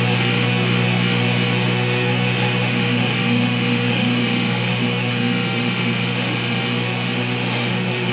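Outboard motor of a Zodiac inflatable boat running steadily under way, an even engine drone.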